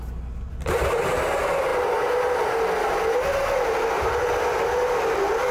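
Cordless drill spinning a 2-1/8 in. bi-metal hole saw through a hollow wooden door. It starts about half a second in and runs steadily with a slightly wavering whine as the saw cuts.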